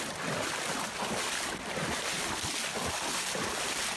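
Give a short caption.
Bare feet splashing repeatedly through a shallow muddy puddle: a busy run of splashes and slaps.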